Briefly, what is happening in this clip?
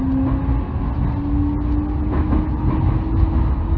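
Electric commuter train pulling away from a station, heard from inside the car.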